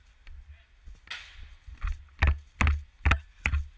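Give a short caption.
Running footsteps crunching through dry leaf litter, heard as heavy thuds on a body-worn camera.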